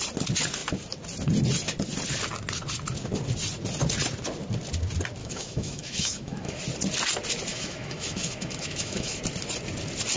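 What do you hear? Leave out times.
A sheet of printer paper being folded and creased by hand into a paper airplane: faint rustling and crinkling, with scattered short clicks as the folds are pressed flat.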